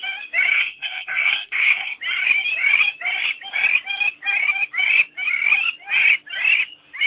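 An animal calling over and over in a rapid, loud series, about two calls a second, each call dipping slightly in pitch. There is a short break in the series near the end.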